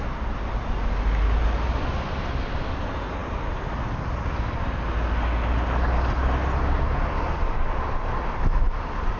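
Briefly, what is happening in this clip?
City road traffic noise heard from a riding cyclist, with wind rushing over the microphone.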